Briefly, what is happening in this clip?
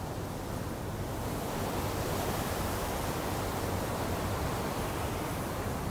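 Steady rush of water pouring over a dam's weir.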